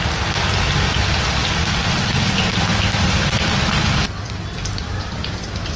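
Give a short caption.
Chicken pakoras deep-frying in hot oil, a dense crackling sizzle.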